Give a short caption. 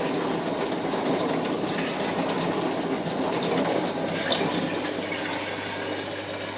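Bosch Classixx dishwasher running mid-cycle: water spraying and sloshing inside the tub over a low pump hum.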